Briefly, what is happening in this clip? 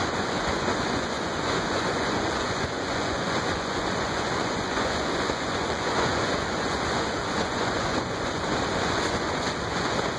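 Steady rushing noise, even from low to high pitch, with no breaks.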